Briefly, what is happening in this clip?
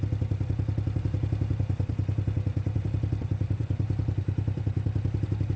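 Trailmaster Challenger 300 go-kart engine running steadily on its newly replaced carburetor, with an even, rapid beat and no change in speed.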